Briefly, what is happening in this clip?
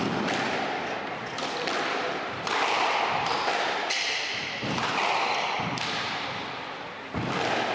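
Squash rally: the rubber ball cracking off rackets and thudding against the walls and glass back wall at an irregular pace, each hit echoing around the court, with players' footsteps and brief shoe squeaks on the wooden floor.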